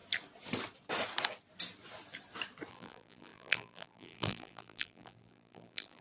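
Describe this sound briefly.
Eating by hand: fingers working rice and chicken curry on a plate and pulling the meat apart, with chewing and mouth sounds. Many short, irregular clicks and smacks.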